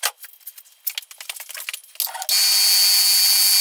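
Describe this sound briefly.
Metal lathe running steadily, with a high whine over its noise.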